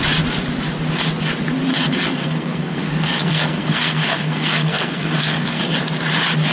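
A stack of 1981 Fleer cardboard baseball cards being fanned and slid apart by hand: faint, irregular clicks and short scrapes of card edges rubbing together, over a low steady hum.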